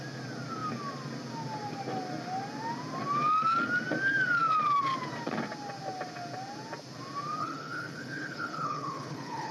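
Police siren in its slow wail, the pitch rising for about two seconds and falling for about two, three full cycles over steady road noise. A couple of short knocks come about three and a half and five and a half seconds in.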